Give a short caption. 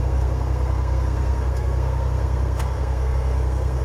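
Steady low drone inside a semi truck's cab at highway speed: the truck's engine running and its tyres on a snow-covered road, with a faint steady tone and a few faint clicks.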